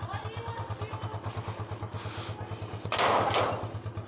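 Honda TMX155 single-cylinder motorcycle engine idling with a steady, even low pulse. About three seconds in there is a short, loud rushing scrape.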